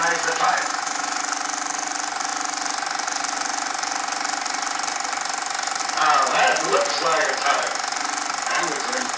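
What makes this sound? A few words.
speech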